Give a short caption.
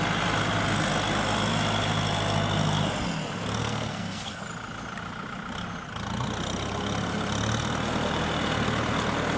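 Kubota M6040SU tractor's diesel engine running steadily while pulling a disc plough through wet paddy mud.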